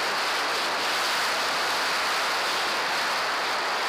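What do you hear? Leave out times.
Airflow rushing over a model glider's onboard camera in flight: a loud, steady rush of wind noise on the microphone.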